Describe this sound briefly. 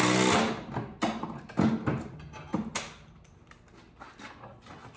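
Cordless drills running in long bursts, driving fasteners into wooden roof-deck boards, the motor pitch shifting under load during the longest run. Between runs there are clicks and knocks of tools being handled.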